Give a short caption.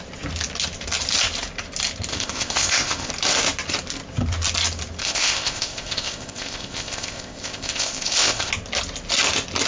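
Foil wrappers of Prizm basketball card packs crinkling and tearing as they are ripped open by hand, in irregular sharp bursts.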